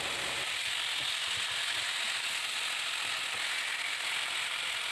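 Milkfish pieces sizzling in oil and spice paste in a nonstick wok, a steady hiss, with a wooden spatula scraping and knocking lightly against the pan as they are stirred.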